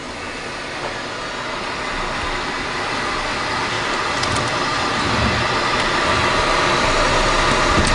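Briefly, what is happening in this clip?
Silicone spatula scraping thick soap paste off a stick blender's metal shaft and knocking against it and the steel pot rim, in scattered clusters of knocks and scrapes.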